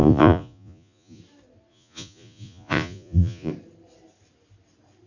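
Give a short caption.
Wooden rolling pin rolling out thin pastry dough on a marble worktop.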